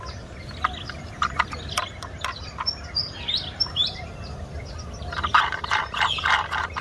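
Birds chirping in short calls, with scattered clicks and rustles from a toy truck being handled and turned over, thickest in the last couple of seconds.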